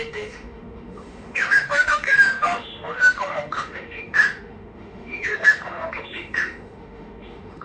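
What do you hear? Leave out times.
A recorded phone conversation playing back: voices talking in stretches, with short pauses between them.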